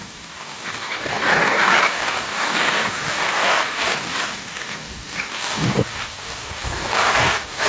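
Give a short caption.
Wind buffeting the microphone of a camera carried by a moving skier, with hissing scrapes of skis on packed snow.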